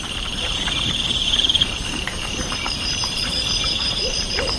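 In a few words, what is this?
insects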